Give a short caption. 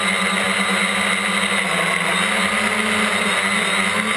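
Quadcopter's electric motors and propellers running in flight, heard close from a camera mounted on the craft: a loud steady hum whose pitch rises and falls slightly as the motors speed up and slow down.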